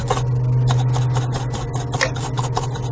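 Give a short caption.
Light, irregular scratching and scraping as flux residue is scrubbed off a smartphone circuit board, with a steady low hum underneath.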